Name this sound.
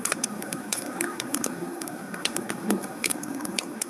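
crackling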